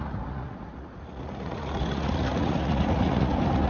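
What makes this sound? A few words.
model train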